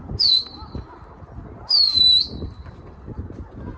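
Two loud, high-pitched human whistles, each dropping slightly in pitch and then held, the second longer: a pigeon keeper whistling to his flock in flight.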